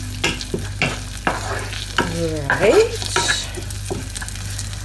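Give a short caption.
Wooden spoon scraping and knocking against a small nonstick saucepan as chopped red onion and garlic are stirred, the pan frying with a low sizzle.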